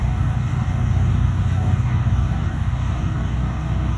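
A vehicle engine idling, a steady low rumble.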